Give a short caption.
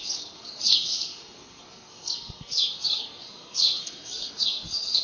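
Male house sparrow chirping.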